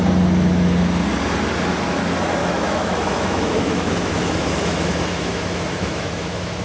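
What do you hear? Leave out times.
GWR diesel multiple unit running past on the line: a steady diesel engine drone with wheel-on-rail rumble.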